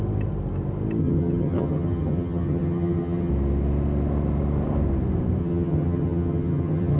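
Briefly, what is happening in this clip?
Car engine and road rumble while driving, the engine note rising and falling several times as the car speeds up and slows.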